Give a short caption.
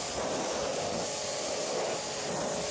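Galilee GPHW 2500 pressure washer spraying a jet of water onto a tractor's cab and bodywork: a steady hissing spray with a steady hum underneath.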